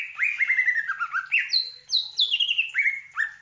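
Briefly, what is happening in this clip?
Greater green leafbird (cucak ijo) singing.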